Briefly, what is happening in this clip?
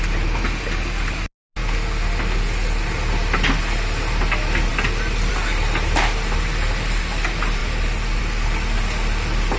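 An engine running steadily under the hiss of water spraying from a fire hose, with a few sharp knocks.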